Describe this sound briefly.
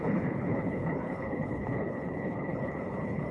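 Freight train of tank cars and open gondola wagons rolling past at close range: a steady rumble and clatter of steel wheels on the rails.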